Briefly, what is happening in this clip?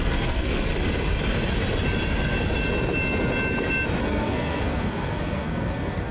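The last cars of a long freight train rolling past, with wheels rumbling and clattering on the rails.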